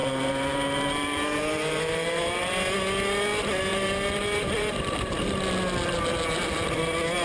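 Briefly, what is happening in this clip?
Intrepid-Maxter KZ shifter kart's 125cc two-stroke engine heard from on board at racing speed. Its pitch climbs on the straights and drops sharply again and again as the kart shifts and brakes for corners.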